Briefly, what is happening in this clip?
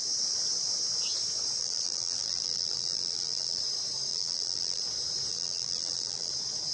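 Crickets singing in a steady, high, unbroken chorus.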